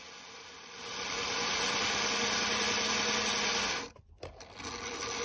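Tri-ang R52 OO gauge tank locomotive's X04 electric motor and gears whirring as its wheels spin on a test stand. The motor starts about half a second in, cuts out about three and a half seconds in, and starts again half a second later.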